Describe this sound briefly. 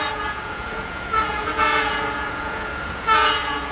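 Horns of twin WDG3A diesel locomotives hauling a goods train, blown over and over in short honks, some in quick pairs or runs, coming faster as the train nears.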